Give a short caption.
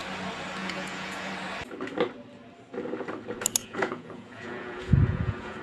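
Sharp plastic clicks and knocks from handling a plastic bucket and its snap-on lid.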